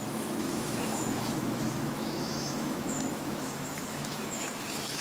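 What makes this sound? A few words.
bird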